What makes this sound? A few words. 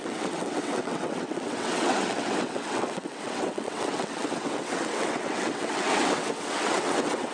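ocean waves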